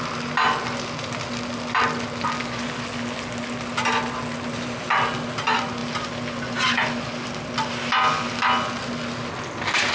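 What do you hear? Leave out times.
Jeon frying in oil on a hot griddle, sizzling steadily, with irregular sharp clinks and taps of a metal spatula against the griddle. A faint steady hum runs underneath.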